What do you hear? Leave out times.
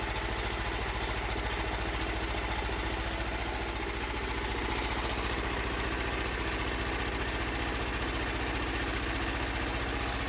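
Small air-cooled single-cylinder diesel engine, a high-compression (18.6:1) conversion for woodgas, running steadily.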